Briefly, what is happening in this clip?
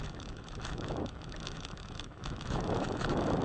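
Bicycle riding over a rutted dirt track, heard from a camera mounted on the bike.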